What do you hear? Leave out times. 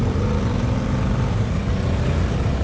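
Engines of lifted Polaris side-by-side UTVs running and revving in and out, their pitch rising and falling as they climb through deep mud.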